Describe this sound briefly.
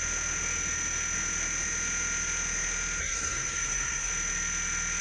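Electric Mini Titan RC helicopter in flight, heard from a camera mounted on its frame.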